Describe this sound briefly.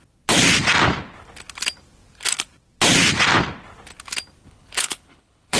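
Big-bore lever-action rifle.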